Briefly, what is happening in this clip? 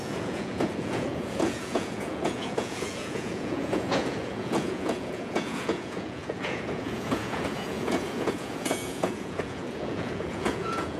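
Freight train cars rolling past, the steel wheels clacking over rail joints in a steady run of clicks over a continuous rumble.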